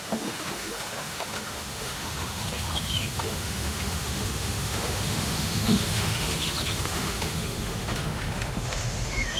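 Running water trickling and splashing over stream rocks, a steady rush, with a few faint high chirps in it.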